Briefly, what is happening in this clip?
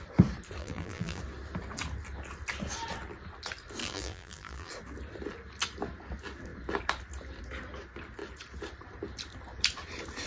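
Close-miked eating of beef curry and rice: chewing and wet mouth sounds, broken by scattered short clicks.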